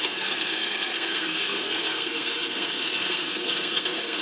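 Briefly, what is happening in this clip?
Prestige electric mixer grinder running steadily as it grinds boiled sweet potato and jaggery into a mash.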